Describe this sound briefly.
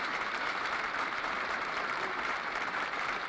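A large crowd applauding steadily, dense clapping with no break.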